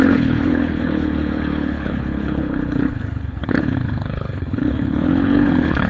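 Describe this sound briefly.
Suzuki LTZ400 quad's single-cylinder four-stroke engine under way, revving up and easing off several times, with sharp knocks and rattles as it runs over a bumpy gravel track.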